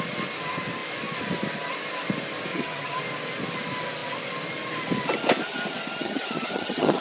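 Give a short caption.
Light clicks and taps of a steel ruler and pen being set down and moved on a wooden beam while marking out, over a steady high whine from a motor running in the background.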